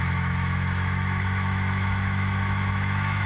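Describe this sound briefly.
Onboard sound of a sport motorcycle's engine at speed on a track, its pitch climbing and dropping again and again through gear changes and corners, with heavy wind noise.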